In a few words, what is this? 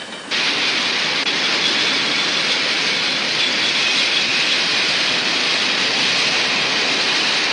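train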